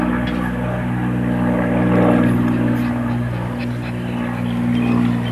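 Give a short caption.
An engine droning steadily in the background.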